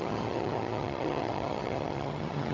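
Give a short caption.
Long freight train of JR container wagons passing at speed, its wheels clattering over the rail joints in a rhythmic clickety-clack. There is a steady low drone underneath.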